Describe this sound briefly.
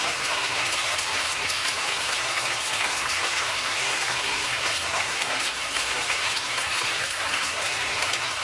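Karaage chicken deep-frying in a pan of hot oil, a steady dense crackling sizzle of bubbling oil.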